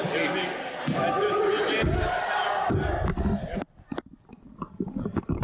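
A group of young players' voices shouting together, which stops abruptly about three and a half seconds in. Scattered sharp knocks and taps follow.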